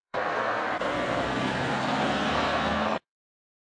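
Steady road-traffic noise from the street beside a bus stop, an even hiss with a faint low hum. It starts about a third of a second in and cuts off abruptly a little after three seconds.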